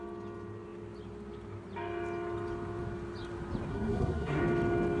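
Bell chimes striking three times, about two and a half seconds apart, each strike a chord of several tones that rings on and fades.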